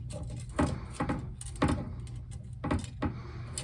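Light, scattered clicks and taps of thin painted metal wind-spinner strips and hardware being handled and fitted together, about five in all, over a steady low hum.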